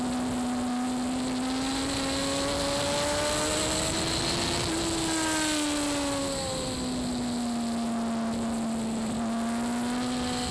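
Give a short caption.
Onboard sound of a litre-class inline-four sport bike at speed on a race circuit. The engine note rises and falls in long sweeps through the corners.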